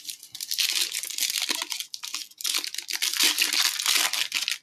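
Foil trading-card pack wrapper being torn open and crinkled by hand: a dense crackling rustle with a brief lull about two seconds in.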